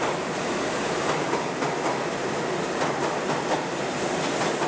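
New York City subway train running through the station alongside the platform: a steady loud rush of wheel and car noise with repeated clicks of wheels over the rails.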